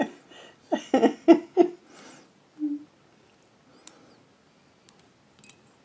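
A man's muttered, wordless voice and a short hum, then a few faint small clicks of metal hardware as a nut and washer are worked onto a bolt in a tight spot.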